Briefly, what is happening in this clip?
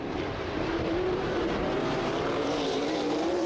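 A field of sprint cars' V8 engines racing around a dirt oval, the engine note rising and falling over and over as the cars power down the straights and ease off into the turns.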